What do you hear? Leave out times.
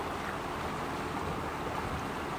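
Wind buffeting the microphone: a steady, uneven rushing noise, heaviest in the low end.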